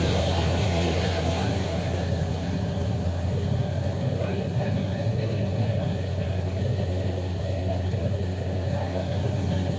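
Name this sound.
engine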